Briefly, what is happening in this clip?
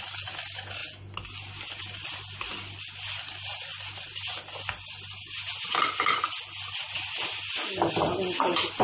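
Wire whisk beating flour into cake batter by hand, a steady run of scraping and light clicks of the whisk against the bowl as the flour is worked in gradually.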